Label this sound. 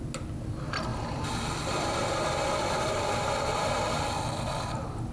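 running water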